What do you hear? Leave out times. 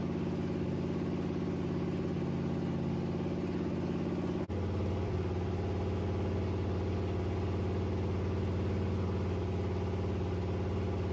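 BluePrint 355 small-block Chevy V8 with a Comp Cams XE274H flat-tappet cam running loud and steady during its camshaft break-in. It is loud because the exhaust headers are open, not yet connected to the side pipes.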